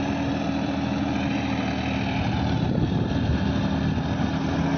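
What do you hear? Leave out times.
Sonalika DI-50 RX Supreme tractor's diesel engine running steadily under load while its rotavator churns through a flooded paddy field.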